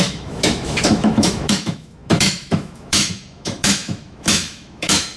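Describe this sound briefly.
Hammer blows on a pry bar driven under the nailed lid of a wooden shipping crate.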